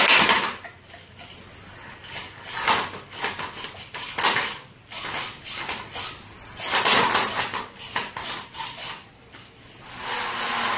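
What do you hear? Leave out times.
Fairyweight gyroscopic walking robot: its large vertical spinner weapon whines as it spins up and winds down several times, its pitch rising and falling. Clicks and clattering knocks come as the tilting spinner makes the small robot lurch across the concrete floor.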